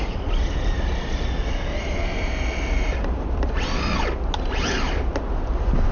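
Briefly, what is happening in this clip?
High electric whine of the VKAR SCTX10 V2's 3650 3300KV brushless motor and drivetrain, rising and falling in pitch with the throttle.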